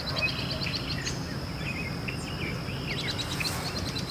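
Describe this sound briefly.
Birds chirping and calling.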